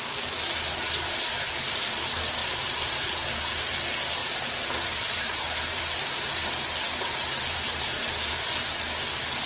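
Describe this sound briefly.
Bathroom sink tap running steadily, water splashing into the basin as an even hiss.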